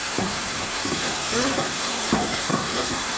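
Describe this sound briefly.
Southern Railway S15 4-6-0 steam locomotive No. 506 starting to move off: a steady hiss of escaping steam with irregular soft beats underneath.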